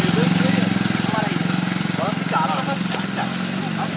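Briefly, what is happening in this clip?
Indistinct voices of several people talking outdoors over a steady low hum.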